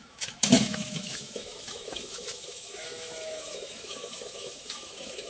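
A sheep or goat bleating once, loud and short, about half a second in, just after a sharp sound at the very start. After that only faint background sound.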